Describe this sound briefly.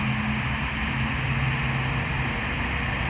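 Jet engines of an easyJet Airbus A320-family airliner running steadily on the runway: an even hiss with a low steady hum beneath it.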